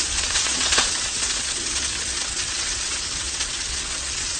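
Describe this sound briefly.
Sliced onions sizzling steadily in hot oil in an electric frying pan, with a few light scrapes of a silicone spatula stirring them as they fry toward light brown.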